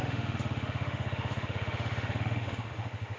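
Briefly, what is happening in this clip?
Motorcycle engine running steadily with a rapid, even beat.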